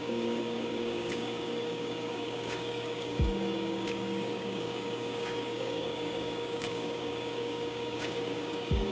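Steady drone of a workshop dust extractor running. A low thud comes twice, about five and a half seconds apart.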